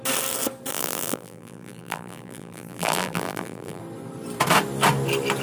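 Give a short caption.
Steel parts handled on a steel workbench: a bolt and nut knocking against steel, with scattered sharp clinks and knocks.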